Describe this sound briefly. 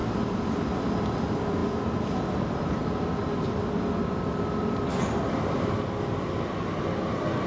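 Workshop machinery running steadily: a loud, even rumble with a few constant hum tones over it.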